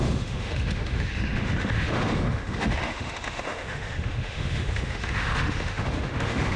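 Wind buffeting a head-mounted camera's microphone as a mountain bike rides down a trail, a steady low rumble with a few knocks and rattles from the bike over rough ground.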